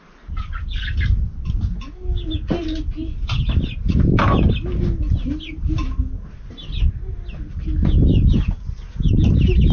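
Chickens clucking and calling over a loud low rumble that starts suddenly about half a second in and cuts off just before the end.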